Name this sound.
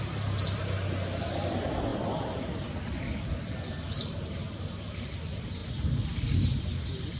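bird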